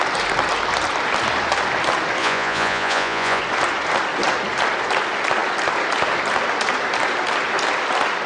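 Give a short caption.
Applause from a large crowd of many people clapping, starting suddenly and holding steady and sustained.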